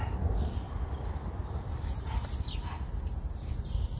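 Wind rumbling on the microphone, with a few short high bird chirps that drop quickly in pitch, two of them close together about two and a half seconds in.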